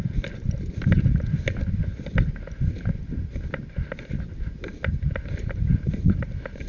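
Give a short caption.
Wind rumbling on the microphone, with the brushing and crunching of footsteps through dry grass and patchy snow.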